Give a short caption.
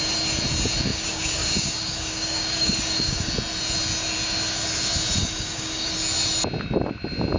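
Union Pacific 844, a 4-8-4 Northern steam locomotive, standing with steam up: a steady hiss and rumble with a steady hum and a few light knocks.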